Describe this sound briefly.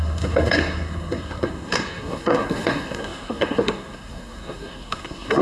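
Irregular knocks and metallic clinks as an air-conditioning compressor and its hoses are worked by hand into place in a car's engine bay.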